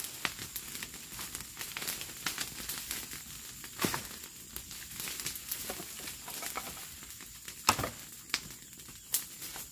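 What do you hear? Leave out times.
Rustling and crackling with scattered sharp knocks, a few louder than the rest: scrap building wood and dry debris being handled and moved.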